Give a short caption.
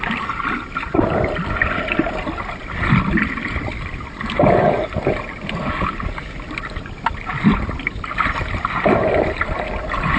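Underwater sound picked up by a camera held below the surface: muffled, swelling water movement and gurgling, with several sharp knocks.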